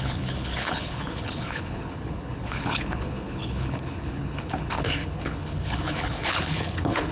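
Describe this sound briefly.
Cardboard lens box and its inner packaging being handled and opened by hand: flaps and card inserts scraping, tapping and rustling in many short sounds, with a few sharper knocks, over a steady low hum.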